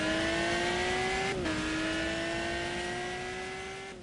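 A car engine accelerating, its pitch rising steadily, dropping briefly at a gear change about one and a half seconds in, then climbing again as it fades out near the end.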